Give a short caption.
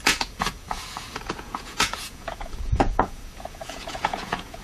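Hard plastic toy jeep and trailer being handled: sharp plastic clacks and knocks.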